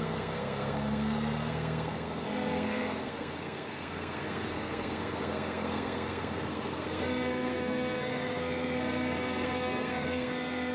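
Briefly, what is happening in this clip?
Truck engine running as the truck drives, heard from inside the cab, with a loud steady drone.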